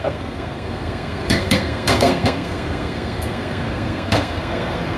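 Metal ladle and tongs clinking and knocking against a steel wok of boiling noodle broth: a cluster of sharp clinks about one and a half seconds in, then single knocks spaced out to the end, over a steady background hiss.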